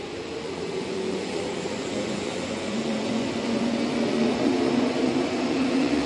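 JR 185 series electric train pulling out and gathering speed: the running rumble of its wheels and motors, with a low humming tone that grows louder as it picks up speed.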